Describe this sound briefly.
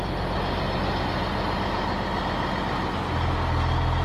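Heavy diesel truck engine running.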